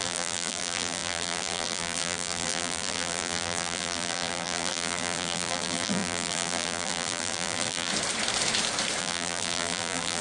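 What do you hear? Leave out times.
Heavy rain falling steadily, a dense patter of drops on surfaces.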